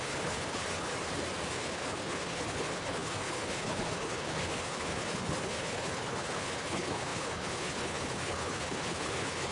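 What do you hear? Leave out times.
Mountain stream water rushing over rocks in small cascades: a steady, unbroken rush of water.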